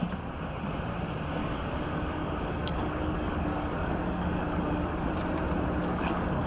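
Steady engine drone with a low hum, slowly growing louder. A few sharp clicks come just before the end.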